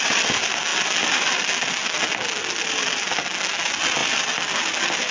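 Ground-launched fireworks battery firing rising comets that leave crackling trails: a dense, continuous crackle with no single big bang.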